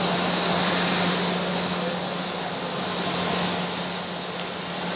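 Steady machine hum with an even hiss from an OD (cylindrical) grinder's motors running idle.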